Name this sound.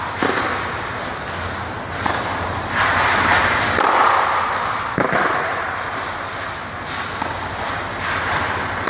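tennis racket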